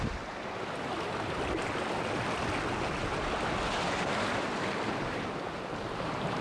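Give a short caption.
Sea surf washing against a rocky shore, with wind rumbling on the microphone.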